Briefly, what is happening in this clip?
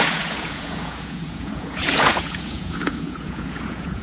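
Sea waves washing onto the shore.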